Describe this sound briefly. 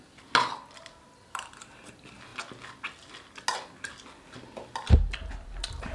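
Metal spoon clinking and scraping against a ceramic bowl during eating, in scattered short clicks.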